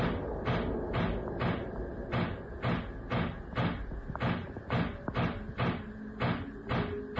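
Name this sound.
banging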